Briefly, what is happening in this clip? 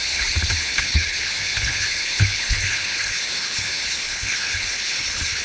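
A large waterfall and rapids in high flow: white water rushing steadily.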